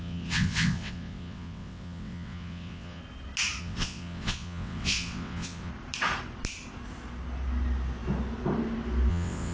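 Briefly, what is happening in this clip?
A person snapping their fingers.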